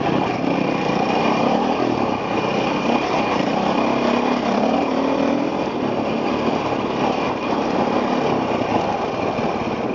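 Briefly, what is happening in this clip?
Enduro dirt bike engine running and revving up and down continuously while being ridden over rock and sand, heard from a helmet-mounted camera.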